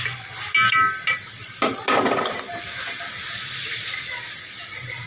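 Wooden spoon stirring chicken stock at a rolling boil in a steel pot, knocking against the pot several times between about a half and two seconds in, each knock ringing briefly. After that the boiling stock bubbles steadily.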